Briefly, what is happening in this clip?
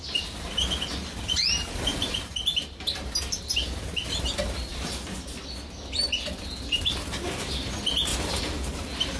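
Canaries and other small songbirds bathing in a shallow water tray, their wings fluttering and splashing the water, with many short high chirps throughout over a faint low hum.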